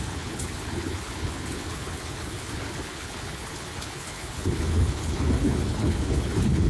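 Steady rain with scattered drops ticking. Thunder rumbles low from about five seconds in, growing louder near the end.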